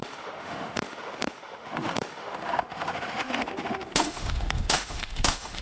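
Pistol shots on an outdoor range: single shots about half a second to a second apart. About four seconds in, a low rumble comes in and a louder, quicker string of shots follows.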